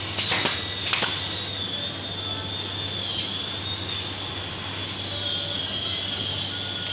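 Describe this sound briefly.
Pneumatic nail gun firing into a plywood cabinet corner.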